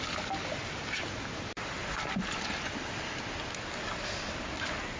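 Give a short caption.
Steady rushing of a flowing river, with a few brief knocks and splashes from a chicken being handled in a clay pot of hot water.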